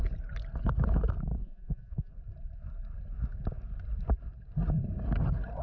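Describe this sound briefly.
Muffled water sloshing and bubbling around a chest-mounted action camera in its waterproof housing during snorkeling, in irregular surges over a constant low rumble.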